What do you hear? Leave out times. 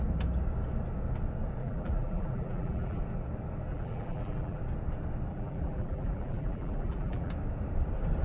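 Volvo FH 460 truck's six-cylinder diesel engine and tyre noise as it drives along at town speed and slows down, heard from inside the cab, with a steady low rumble and a few faint clicks and rattles.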